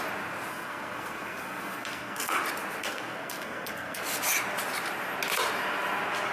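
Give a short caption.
Scattered sharp taps and clicks of hands, knife and utensils working on a cutting board while a snapper is butterflied.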